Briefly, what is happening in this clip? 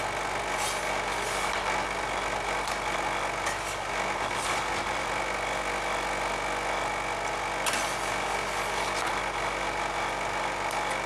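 Steel scraper spatulas scraping, spreading and chopping ice cream mix on the metal cold plate of an ice cream roll machine, with irregular sharp taps of the blades on the plate. Under it runs the steady hum of the machine's refrigeration unit.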